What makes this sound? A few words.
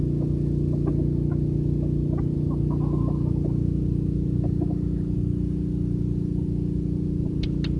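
rooster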